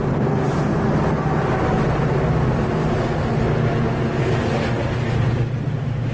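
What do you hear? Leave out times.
Metra bilevel passenger train rolling past: a steady rumble and clatter of steel wheels on the rails, with a low steady drone underneath.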